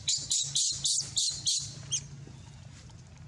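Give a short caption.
Baby macaque crying: a few short, high wavering calls.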